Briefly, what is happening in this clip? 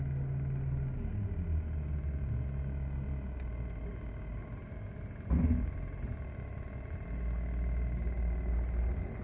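Electric boat under way: a low, steady motor hum that shifts pitch in steps, over water and wind noise.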